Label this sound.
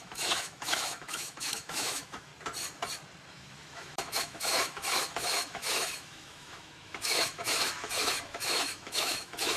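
wood rasping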